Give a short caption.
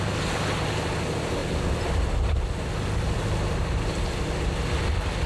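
Sailboat under way in a swell: water rushing and splashing along the hull and wind buffeting the microphone, over the steady drone of the boat's auxiliary engine.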